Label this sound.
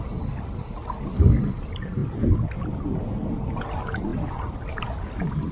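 wind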